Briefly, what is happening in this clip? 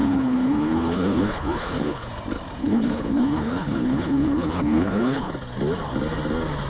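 Two-stroke KTM 250 EXC enduro motorcycle engine, revving up and down over and over as the rider works the throttle over rough off-road ground.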